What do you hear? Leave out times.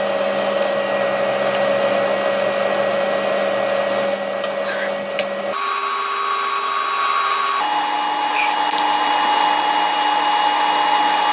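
Steady electrical hum and whine of an induction cooktop heating a nonstick pan, its pitch jumping abruptly a few times, with a few light clicks of a metal spatula against the pan as a roti is turned and pressed.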